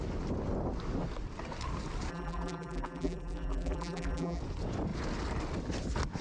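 Wind rushing over a GoPro Max action camera's microphone as a mountain bike rides down a dirt trail, with steady tyre and trail noise and a few sharp knocks from bumps.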